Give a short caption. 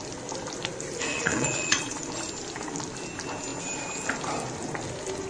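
Thick chicken gravy simmering faintly in a frying pan, with a few light taps of a spatula and spoon against the pan.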